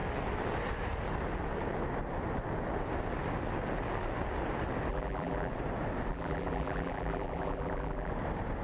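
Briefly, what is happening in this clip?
Steady rush of wind over the microphone of a pole-mounted camera in tandem paraglider flight, a constant loud noise with no break.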